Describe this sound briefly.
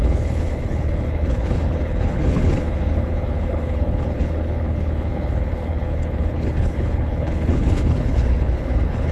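Steady low rumble of a Land Rover Defender on the move, heard inside the cab: engine and road noise with a constant hum.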